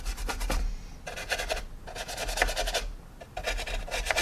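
A paintbrush scrubbed quickly back and forth on the plastic skin of a model kit, blending oil-paint weathering into the surface. The brushing comes in three short spells of rapid strokes with brief pauses between.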